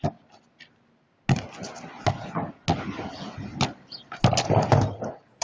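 Football being kicked and bouncing on a concrete court: a string of sharp thuds, the loudest about two-thirds of the way in, with rough rustling noise between them.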